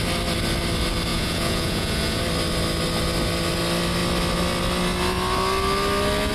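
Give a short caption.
Sport motorcycle engine under way.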